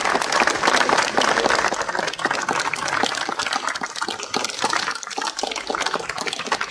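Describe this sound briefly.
Audience applauding.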